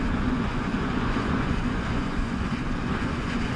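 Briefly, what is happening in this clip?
Wind rushing over the camera microphone and a snowboard sliding over groomed snow during a run downhill.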